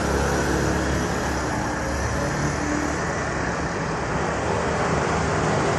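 Steady low background rumble with a faint hiss, even throughout, with no distinct knocks or calls.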